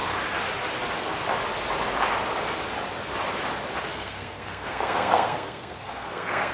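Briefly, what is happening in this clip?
Wet rug being washed by hand: a continuous rushing, scrubbing noise with irregular louder strokes.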